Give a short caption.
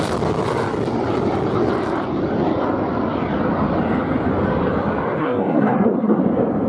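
A surface-to-air missile launching from a tracked launcher.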